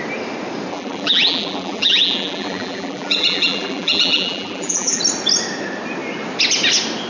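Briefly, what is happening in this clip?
Songbirds chirping and singing in quick clusters of short, high whistled notes.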